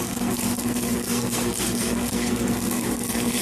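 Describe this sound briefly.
Kitchen knife sawing through a thick slab of cooked meat on a wooden cutting board: faint, irregular wet squelching and scraping strokes, over a steady low hum.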